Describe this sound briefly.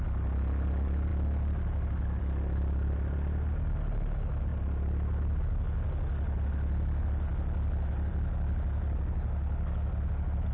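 1959 Fordson Dexta's 2.4-litre three-cylinder diesel engine running steadily under load as the tractor pulls a two-furrow mounted plough through the soil.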